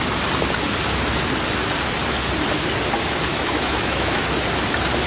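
Steady rain falling on standing floodwater and a soaked lawn: an even hiss with a few louder drops ticking now and then.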